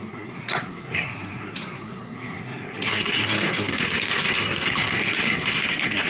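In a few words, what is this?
plastic bag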